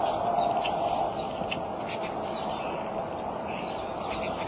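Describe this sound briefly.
Small wild birds chirping, with many short high calls scattered throughout, over a steady background hum.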